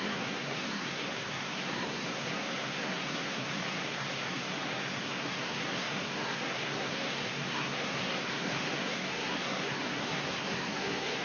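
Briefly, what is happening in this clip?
Whitewater stream rushing through a narrow rock gorge: a steady, loud, unbroken noise of churning water.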